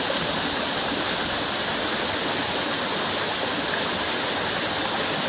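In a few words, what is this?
stream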